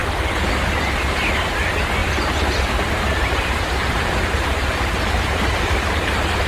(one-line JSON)
{"title": "Winkhauser Tal, Deutschland - essen, winkhauser tal, small stream at bridge", "date": "2014-05-14 09:20:00", "description": "Auf einer Brücke über einen kleinen Bach im Naturschutzgebiet Winkhauser Tal. Der Klang des Wassers und der Vögel an einem sonnigem, leicht windigem Fühlingsmorgen.\nAt a bridge across a small stream at the nature protection zone winkhauser valley. The sound of the water and the birds at a mild windy, sunny spring morning.\nProjekt - Stadtklang//: Hörorte - topographic field recordings and social ambiences", "latitude": "51.45", "longitude": "6.94", "altitude": "75", "timezone": "Europe/Berlin"}